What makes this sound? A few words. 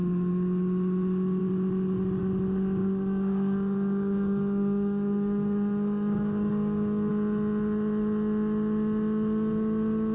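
motorcycle engine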